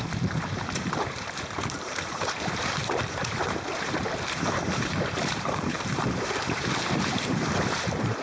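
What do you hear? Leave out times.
Fast river current rushing steadily.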